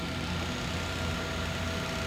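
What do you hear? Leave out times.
Steady low drone of a Nordhavn trawler's diesel engine heard inside the cabin while underway, with a faint steady whine above it.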